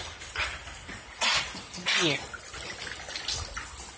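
Two huskies play-wrestling, with a short sharp noisy burst from the dogs about one and a half seconds in, over the steady patter and drip of rain.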